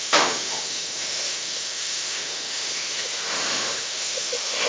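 Omelette sizzling in a frying pan on a gas stove, a steady hiss, with one sharp clink of a fork against the pan about a third of a second in.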